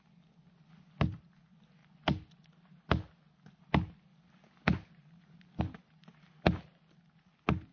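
Wood being chopped with an axe or hatchet: eight heavy blows, about one a second.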